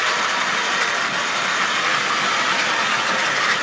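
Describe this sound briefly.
OO-gauge model train running on the layout track: the steady whine of its small electric motor over the sound of its wheels on the rails.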